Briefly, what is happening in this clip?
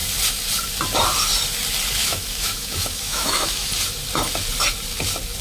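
Keema (minced meat) with onions and herbs sizzling in a frying pan while being stirred.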